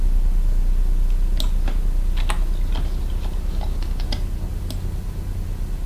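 Scattered light clicks of a computer mouse and keyboard, over a steady low hum.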